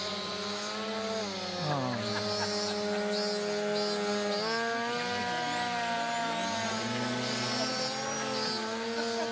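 Small RC seaplane's electric motor and propeller whining as it taxis on the water. The pitch drops about a second in, climbs again about halfway through, and dips a little near the end as the throttle is worked.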